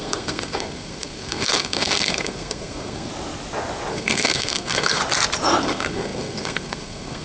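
Two-stroke pistons handled and turned over in the hands: a sharp click about two seconds in, then faint scraping and rustling as they are turned.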